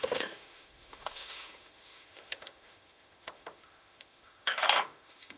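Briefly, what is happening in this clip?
Metal clinks and rattles of a battery terminal and hand tool as a car battery cable is being disconnected.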